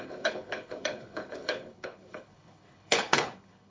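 Hand wrench being worked on a steel steering-box part, giving an uneven series of metal clicks, about three a second, that stops a little past halfway. Two sharp metal knocks follow close together near the end.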